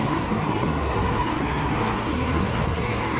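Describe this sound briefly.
Go-kart running flat out round an indoor track, heard from on board, its note rising and falling through the corners.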